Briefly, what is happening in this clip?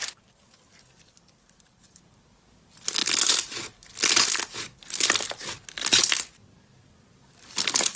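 Hands squeezing and kneading a large blob of purple glitter slime, giving loud wet squishing bursts, one per press.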